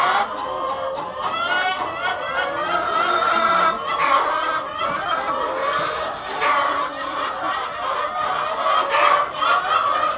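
A flock of brown laying hens clucking and calling, many voices overlapping without a break.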